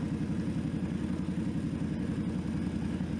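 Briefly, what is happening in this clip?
2008 Suzuki Boulevard C50 (VL800) motorcycle's 805 cc V-twin idling steadily.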